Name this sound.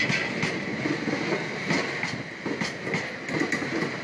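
freight train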